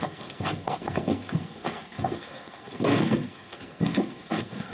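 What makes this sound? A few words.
footsteps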